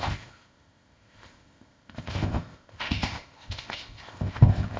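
A kitten scuffling with a rug on a wooden floor: repeated bursts of scratchy scrabbling and rustling as its paws and claws work the rug, with soft thumps, the loudest one near the end.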